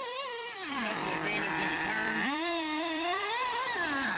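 Small nitro engine of a radio-controlled truggy revving up and down as it drives. It starts high, falls to a low steady buzz about a second in, rises again and wavers with the throttle, then drops once more near the end.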